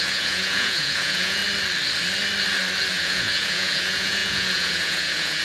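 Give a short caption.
Small quadcopter's electric motors and propellers whirring, heard through a keychain camera mounted on the craft, with the pitch rising and falling over and over as the throttle changes.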